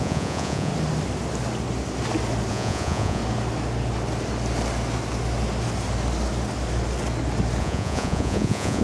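Harbour pilot boat's engine running with a steady low drone as it passes close at speed, its wake splashing and churning on the choppy water.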